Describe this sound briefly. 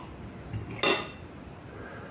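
Kitchen knife cutting through a glazed cake and knocking against the plate beneath it: four short knocks with a brief ring.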